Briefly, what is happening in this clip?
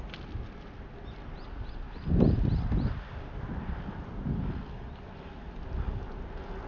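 Wind buffeting the action camera's microphone in repeated low gusts, over steady road and traffic noise.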